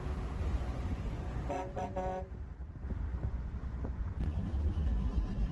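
Low rumble of road traffic, cut by three quick horn toots a little over one and a half seconds in, then a vehicle's engine rumble growing louder in the second half.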